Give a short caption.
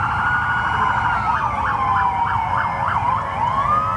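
Several emergency-vehicle sirens going at once, overlapping wails that sweep up and down.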